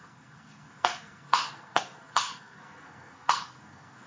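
Five sharp clicks and knocks, spread over about two and a half seconds, from hard parts being picked up and handled.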